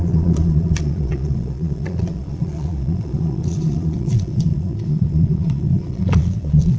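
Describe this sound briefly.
Steady low road and engine rumble of a moving car, heard from inside the cabin.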